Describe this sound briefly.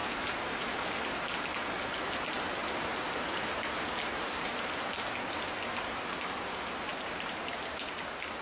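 Steady rain falling, with many separate drops heard as sharp ticks over an even hiss.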